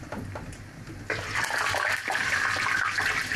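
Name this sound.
frying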